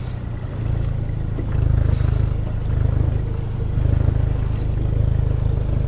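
Boat's outboard motor running at low speed: a steady low rumble that gets louder about one and a half seconds in.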